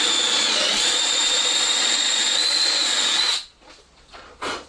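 DeWalt 18V XR cordless drill running steadily with a high whine as a 13 mm bit bores a starter hole through a steel guide bush into plywood; the pitch sags briefly about a second in, and the drill stops after about three and a half seconds, followed by a couple of faint knocks.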